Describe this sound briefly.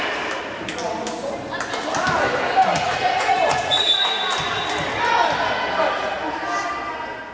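Volleyball play in an echoing gym: a series of sharp ball hits from the serve and the rally. Players and spectators shout and cheer throughout.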